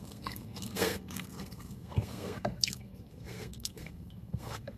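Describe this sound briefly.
Close-up chewing and biting of pepperoni pizza, with irregular crunches and wet mouth sounds, over a faint low steady hum.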